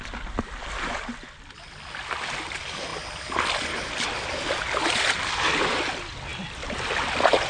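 Shallow muddy water splashing and sloshing irregularly, with scattered short splashes, louder in the second half.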